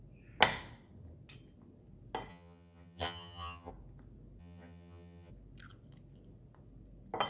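Close-up chewing of fried rice, broken by about five sharp clicks and short scrapes of a metal spoon and fork against a ceramic plate, the loudest about half a second in.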